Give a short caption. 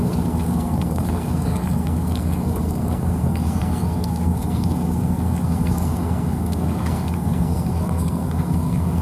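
Cats chewing wet cat food, with small scattered wet clicks, over a steady low hum.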